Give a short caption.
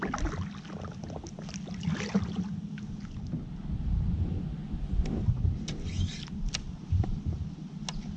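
Kayak paddle strokes splashing and dripping in shallow water.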